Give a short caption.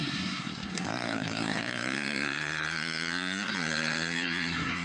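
Motocross dirt bike engines at full throttle on a dirt track, rising and falling in pitch as riders accelerate, shift and roll off.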